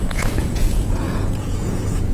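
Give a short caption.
Whiteboard duster scrubbing marker writing off a whiteboard, a steady rubbing.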